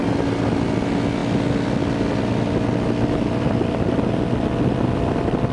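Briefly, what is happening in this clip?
150cc mini buggy engine running at full throttle in a drag race.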